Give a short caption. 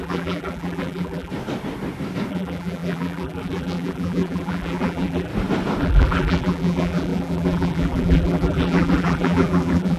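Norfolk & Western 4-8-0 steam locomotive No. 475 approaching and passing with a passenger train, its exhaust beats and running gear growing steadily louder.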